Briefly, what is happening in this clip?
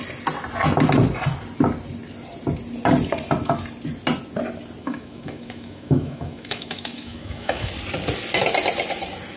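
Chuck eye steaks sizzling in a frying pan.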